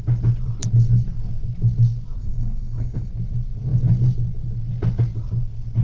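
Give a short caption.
Merseyrail Class 777 electric train running at speed, heard from inside the carriage.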